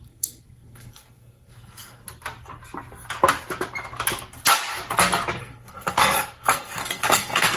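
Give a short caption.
Steel lid of a .50 cal ammo can being handled and worked on a wooden workbench.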